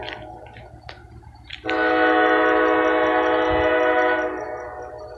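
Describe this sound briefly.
CSX diesel locomotive's multi-chime air horn blowing for a grade crossing.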